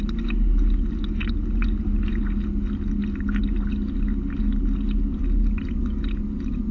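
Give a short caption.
Water lapping and splashing against the hull just below the camera, in many short irregular slaps, over a steady low hum.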